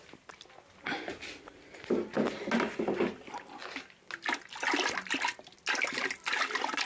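Thin, milk-like kiln wash slurry sloshing and swirling in a plastic bucket as it is swooshed around by hand, coming in irregular surges. The sound shows how runny the wash is: mixed thin, to the consistency of milk.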